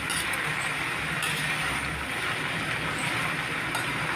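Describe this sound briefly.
Diced raw pumpkin sizzling in hot mustard oil in an iron kadhai while a metal spatula stirs it, with steady frying hiss and irregular scrapes and clinks of the spatula against the pan.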